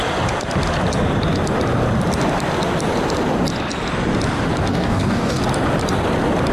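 Rushing water of a flooded river's rapids around a kayak, a loud steady wash with a heavy low rumble and many small sharp ticks of splashes and drops throughout.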